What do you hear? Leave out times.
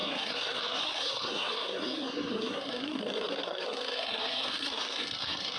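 Airbus Helicopters H135 P3 twin-turbine helicopter climbing away after take-off: steady rotor and turbine noise, loudest early and gradually fading as it moves off.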